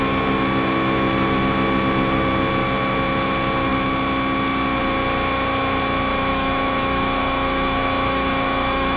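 Steady electrical hum made of many fixed tones that never change pitch: the audio track of the FPV goggles' recording of the drone's video feed.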